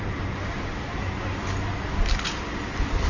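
Indoor market ambience: indistinct background chatter over a steady low rumble, with a short rustling noise about two seconds in.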